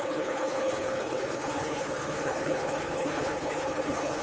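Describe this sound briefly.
Diamond DA-20 Eclipse's four-cylinder Continental engine and propeller in cruise, a steady loud drone heard inside the cockpit, its low hum shifting slightly in pitch a couple of times.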